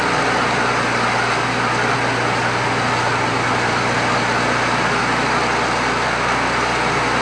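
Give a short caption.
Metal lathe running while a single-point tool cuts a thread in round stock.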